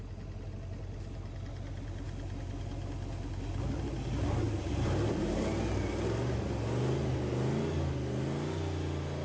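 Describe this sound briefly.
Freshly rebuilt Chrysler 318 V8 marine engine, converted to opposite rotation, running smoothly on a test stand during its first run.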